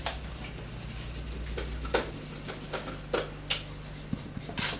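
Sketching on paper: several short strokes at irregular intervals, over a steady low hum.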